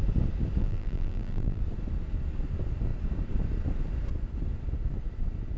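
Wind buffeting the microphone on a motorcycle riding at highway speed: a loud, gusting low rumble.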